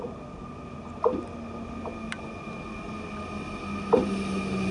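Z 20900 double-deck electric multiple unit approaching, its running hum growing steadily louder, with a few sharp clicks, the loudest about a second in and about four seconds in.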